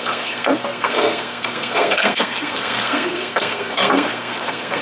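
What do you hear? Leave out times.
Classroom background while students write at their desks: scattered small clicks and taps of pens, pencils and desks, a few of them sharper, with faint murmured student chatter.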